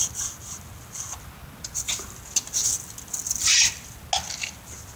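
Wet, slushy snow crunching and scraping as it is scooped up with a red plastic snowball tool, in short scratchy bursts with a longer scrape about three and a half seconds in. Two sharp clacks follow near the end.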